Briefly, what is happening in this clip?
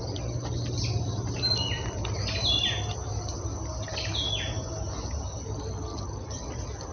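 Insects keep up a steady, faint, high-pitched trill.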